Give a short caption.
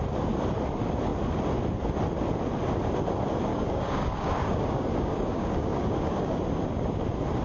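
Wind buffeting the microphone of a motorcycle-mounted action camera at motorway speed: a loud, steady, low rushing noise with the bike's engine and tyre noise buried in it.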